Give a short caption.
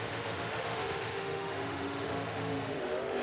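Rock bouncer buggy's newly supercharged 6.0-litre V8 revving hard in repeated bursts, its pitch rising and falling again and again as the throttle is stabbed and released on the climb.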